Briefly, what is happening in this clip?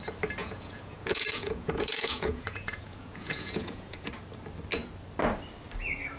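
Hand tools and metal engine parts clicking, clinking and knocking at irregular intervals while a small two-stroke engine is assembled.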